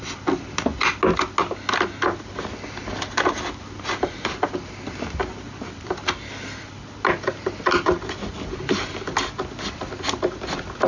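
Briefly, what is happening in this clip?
Hand screwdriver driving screws into the plastic housing of an Electrolux 502 vacuum cleaner: scattered small clicks and scrapes of screwdriver and plastic.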